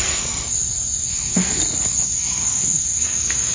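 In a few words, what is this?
room tone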